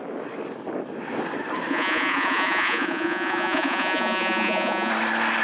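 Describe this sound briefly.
Several cars driven hard in turn round a tight slalom course, among them a Trabant and BMW 3 Series (E36) cars: engines revving high and dropping off between turns, with tyres squealing and skidding on concrete.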